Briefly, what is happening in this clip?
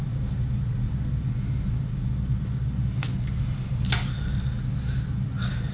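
A steady low hum.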